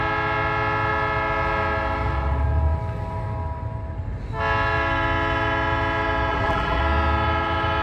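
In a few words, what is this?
train horn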